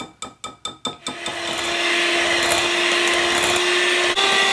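A whisk clicks quickly against a glass bowl, about six strokes a second. About a second in, an electric hand mixer starts and runs steadily, beating batter in the bowl. Near the end it briefly dips and then runs at a slightly higher pitch.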